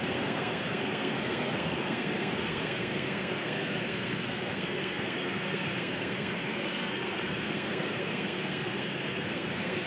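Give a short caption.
Military aircraft engines running steadily: the turbofan whine of A-10 Thunderbolt II jets and the turbines and turning rotor of an HH-60G Pave Hawk helicopter. The mix of the noise changes abruptly several times.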